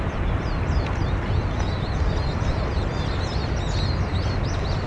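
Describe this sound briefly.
Steady low drone of a large ship's engine, heard across open water.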